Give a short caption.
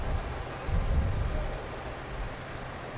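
Outdoor background noise.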